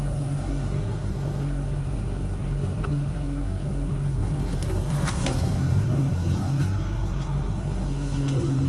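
John Deere 26G mini excavator's diesel engine running steadily as the boom and bucket move. Its note rises and grows louder about halfway through, just after a sharp knock.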